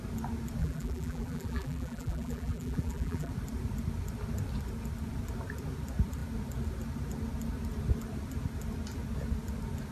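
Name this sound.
dog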